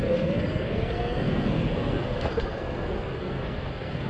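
Zero 9 electric scooter riding along, with wind rumbling on the chest-mounted camera's microphone and tyre noise. The scooter's motor adds a faint whine that rises in pitch over the first second or so and then holds steady.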